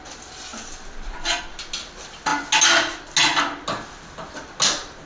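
Tongue-and-groove pliers working at a cut piece of a lawn tractor's steel frame: metal-on-metal clinks and scrapes, with a few sharp clanks, the loudest about three seconds in and just before five seconds.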